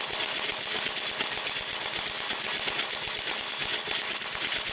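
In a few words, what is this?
power hammer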